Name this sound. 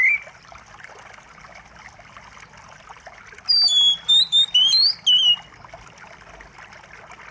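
magpie-robin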